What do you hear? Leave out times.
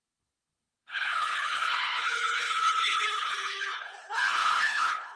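A man screaming in fright, very loud.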